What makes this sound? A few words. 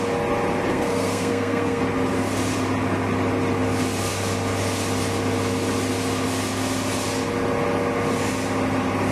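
motor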